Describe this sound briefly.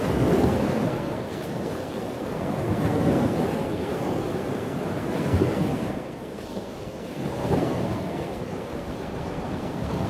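Surf washing onto a shore.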